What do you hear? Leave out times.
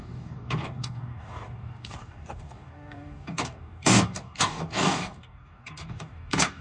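Cordless drill run in short bursts, driving fasteners out of cast-metal parking lot light housings. Sharp metal knocks and clanks from the fixture parts come between the bursts.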